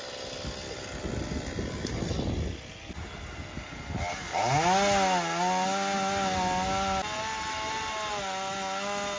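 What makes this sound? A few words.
chainsaw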